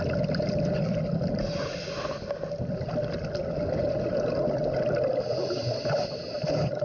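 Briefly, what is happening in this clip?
A scuba diver's regulator breathing underwater.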